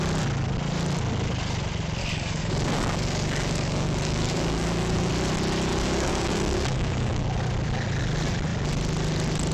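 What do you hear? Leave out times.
Racing kart engine running hard on a lap, picked up loud from on board.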